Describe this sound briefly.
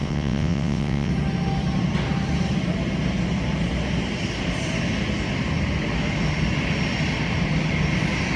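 Airport apron ambience dominated by jet engines of taxiing airliners.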